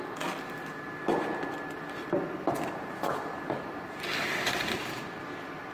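Scattered sharp clicks and knocks from handling a stick-welding electrode holder and electrode, followed about four seconds in by a hiss lasting about a second.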